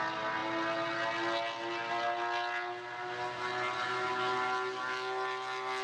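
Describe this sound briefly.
A racing engine's revs falling with crackles as it comes off the throttle.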